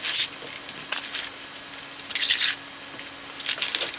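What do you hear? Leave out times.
Irregular clinks, clicks and scrapes of tile-setting work: ceramic tiles and hand tools knocking and scraping on the floor, over a faint steady hum.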